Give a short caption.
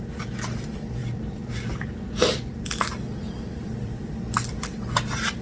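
Snow crab legs being snapped and pulled apart by hand, giving scattered small cracks and clicks of shell at uneven intervals, over a faint steady low hum.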